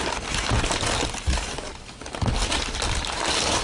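Brown kraft packing paper crinkling and rustling as hands unwrap it, with a few light knocks about a half, one and a half and two and a half seconds in.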